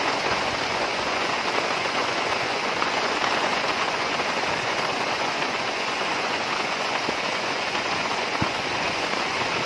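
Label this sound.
rain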